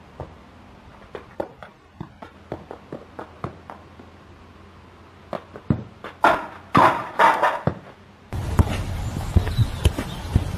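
A football being juggled on foot and knee: soft, irregular thuds of the ball, with a few louder knocks in the second half. Near the end this gives way to steady outdoor background noise with a few sharp knocks.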